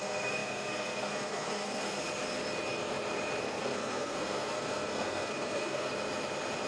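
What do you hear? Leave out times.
Steady engine and airframe noise inside a small aircraft's cabin in flight: a constant loud drone with several high, unchanging whine tones.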